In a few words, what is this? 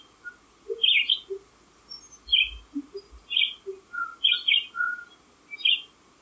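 bird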